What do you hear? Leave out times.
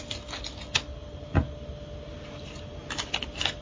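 Scissors blades clicking and scraping faintly, scattered and irregular, as they are worked into the stuffed neck of a crocheted doll to open a space in the fiberfill.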